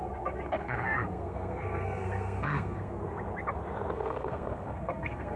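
A flock of young African geese calling with short, repeated calls while feeding. The loudest call comes just before two and a half seconds in.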